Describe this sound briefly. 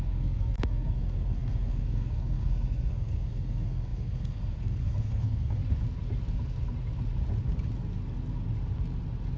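Steady low rumble of a car driving on a wet road, heard from inside the cabin.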